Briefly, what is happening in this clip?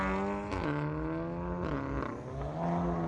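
Sports car exhausts accelerating hard through the gears: the engine note climbs in long rising sweeps and drops sharply at each upshift, several times over.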